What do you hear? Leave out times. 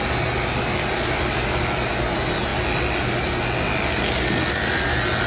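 Corded electric dog grooming clippers running steadily, a constant motor hum with hiss as they shave a Chow Chow's coat short.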